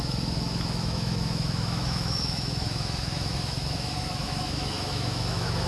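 An engine running steadily at low revs, a low rumble with a fine even pulse, under a steady high insect drone. A brief high squeak comes near the end.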